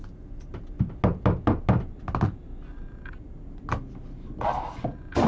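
Trading cards and plastic card holders handled on a tabletop: a quick run of about six sharp taps and knocks, one more tap a little later, then two short rustling scrapes near the end.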